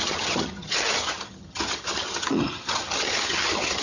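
Newspaper packing crinkling and rustling as it is handled inside a cardboard box, in several rustles, the loudest about a second in.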